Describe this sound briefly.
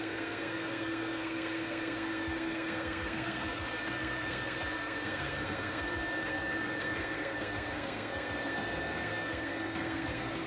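Commercial carpet extractor's vacuum motor running steadily: a constant whir with a hum and a thin high whine.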